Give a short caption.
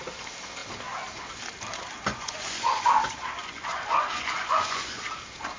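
Puppy whimpering and yipping in short, high calls.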